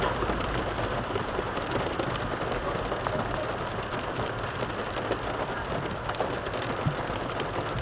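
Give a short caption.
Steady patter of rain on the car's roof and windows, heard from inside the cabin, with scattered fine ticks of drops and a few sharper clicks.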